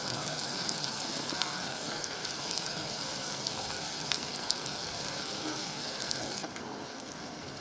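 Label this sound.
frying food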